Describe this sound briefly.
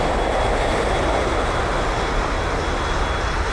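Distant rumble of an approaching locomotive-hauled train, steady and unbroken, with a thin high whine held throughout.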